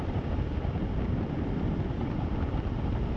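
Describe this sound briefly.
Helicopter in flight heard from on board: a loud, steady rotor and engine noise that holds even throughout.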